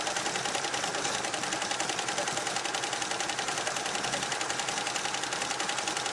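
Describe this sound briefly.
Richpeace roll-to-roll multi-head embroidery machine stitching at speed: a rapid, even clatter of the needles with a steady whine.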